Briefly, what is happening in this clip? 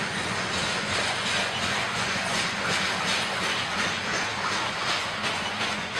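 Freight train of CSX open-top coal hopper cars rolling past close by: a steady rumble of steel wheels on rail with a rhythmic clickety-clack of the wheels crossing rail joints.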